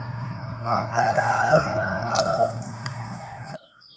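A rooster crowing once, a single long call of about two seconds. A steady low hum runs underneath and cuts off suddenly near the end.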